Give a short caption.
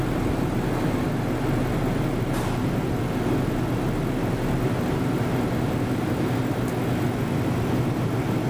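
A steady mechanical drone with a constant low hum, loud and unchanging throughout.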